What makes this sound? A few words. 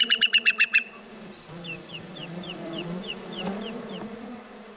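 whimbrel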